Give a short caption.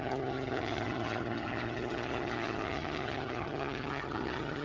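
Avro Anson's twin Armstrong Siddeley Cheetah radial engines and propellers running in a display flypast, a steady loud drone whose pitch falls as the aircraft passes and turns away.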